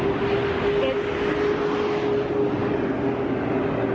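Road traffic noise: a steady wash of engine and tyre sound from passing vehicles, with a constant low hum running through it.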